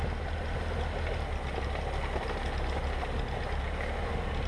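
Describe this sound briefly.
BMW F800GS parallel-twin engine running as the motorcycle is ridden, heard from a camera mounted on the bike.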